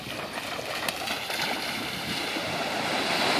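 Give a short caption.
Small ocean waves breaking and washing up a sandy shore, with splashing as a dog runs through the shallow water.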